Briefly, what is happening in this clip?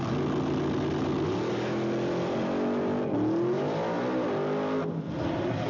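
Drag car engine at full throttle, its pitch climbing and dropping back again and again as it accelerates through the gears. After an abrupt change, an engine runs steadily, heard from underneath the car, with one quick rev up and back down.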